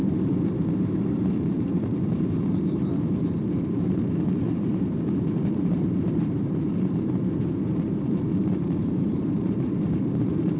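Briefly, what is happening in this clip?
Steady low drone inside the cabin of a Boeing 737-800 climbing after takeoff: its CFM56-7B turbofan engines and the rush of air past the fuselage, with the deep rumble strongest and no change in level.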